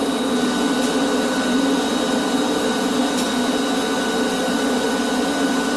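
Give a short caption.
Drum-style shop vacuum running steadily, sucking dust off the warehouse ceiling through its long hose, a constant motor rush with a steady high whine.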